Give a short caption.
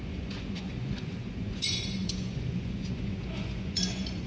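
Steady low hum of running plant machinery, with a few ringing metallic clinks.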